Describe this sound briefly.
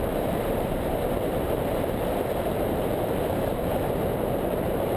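Steady, loud wind noise rushing over the microphone of a camera mounted on a hang glider's wing in flight.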